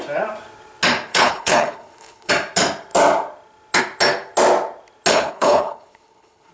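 Hammer tapping motor-mount bolts into a wooden sewing-table top: about a dozen sharp blows in quick groups of two or three, with a last single blow near the end.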